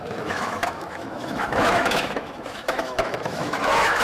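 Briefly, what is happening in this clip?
Skateboard wheels rolling and carving through an empty concrete swimming pool.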